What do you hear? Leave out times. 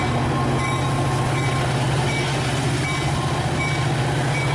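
Metra diesel commuter locomotive and its bi-level gallery coaches passing close by at speed.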